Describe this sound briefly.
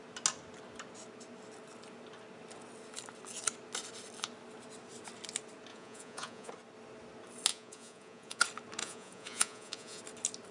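A roll of insulating tape being pulled, handled and pressed around wire ends: irregular sharp crinkles and clicks, over a steady hum.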